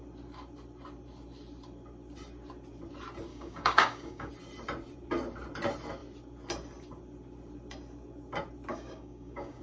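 A spatula scraping and tapping in a skillet as it stirs a butter-and-flour roux: irregular light scrapes and clicks, the loudest about four seconds in.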